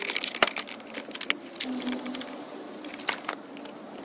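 Hands handling the plastic housing of a lawn edger and pulling a cardboard guard off its blade: a run of light clicks and knocks with some rustling, the sharpest knock about two-thirds of a second in and a few more a little after three seconds.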